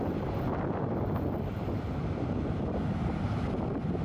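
Steady roar of an Airbus A380's Rolls-Royce Trent 970 jet engines as the airliner rolls out after touchdown, mixed with wind buffeting the microphone.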